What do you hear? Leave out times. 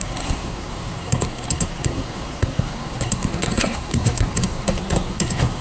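Computer keyboard keys clicking in quick runs as a name is typed.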